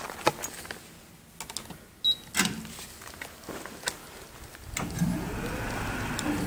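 Scattered handling clicks and taps, a single short high beep from a card-key reader about two seconds in, then an automatic glass sliding door's motor running steadily for the last two seconds as the door moves.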